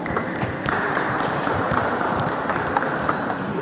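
Table tennis ball clicking as it is struck with bats and bounces on the table during a rally, with sharp ticks every half second or so. A steady hiss begins just after the start and grows louder about a second in.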